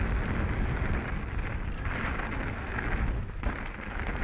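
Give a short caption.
Canyon Strive mountain bike rolling along a gravel trail.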